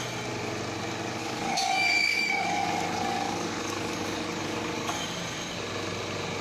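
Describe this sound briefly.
Small CNC milling machine with a 3.7 kW AC spindle running a cut, coolant spraying onto the cutter.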